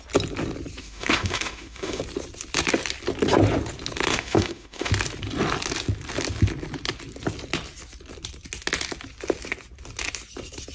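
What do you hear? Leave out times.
Plain gym chalk blocks mixed with cornstarch being crushed and crumbled by hand: irregular crunches and crackles, with the squeaky give of packed cornstarch under the fingers.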